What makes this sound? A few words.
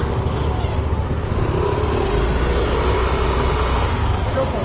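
scooter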